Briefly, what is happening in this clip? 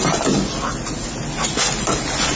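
Footsteps going up a stairway and on into a hallway, heard as an irregular run of knocks, with clothing rubbing on a body-worn camera and light clinks.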